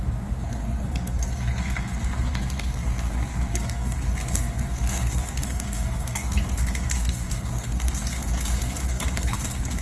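Ground-beef and egg patties (tortang giniling) frying in shallow oil in a pan, sizzling with scattered crackling pops over a steady low rumble.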